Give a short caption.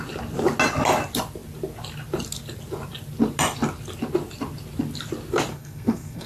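A person chewing food with soft, irregular mouth sounds, and now and then a fork clicking against a ceramic plate.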